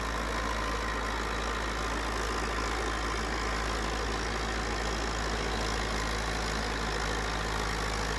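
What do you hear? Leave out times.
IMT 577 DV tractor's diesel engine running steadily while pulling a three-shank subsoiler through the field, growing slightly louder as it comes closer.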